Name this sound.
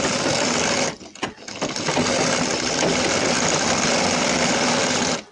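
sewing machine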